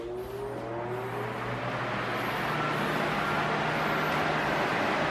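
Arno Silence Force 40 cm electric fan spinning up: a whine rising in pitch over the first two seconds or so and a rush of air growing louder, settling into a steady blow over a low motor hum.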